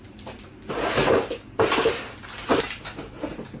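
Hair styling tools and their cords being handled and plugged in, heard as a few separate clatters and knocks with some rustling.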